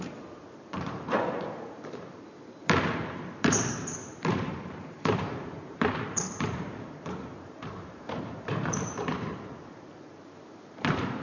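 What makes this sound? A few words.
basketball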